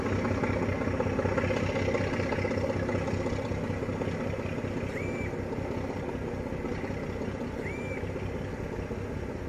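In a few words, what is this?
locomotive engine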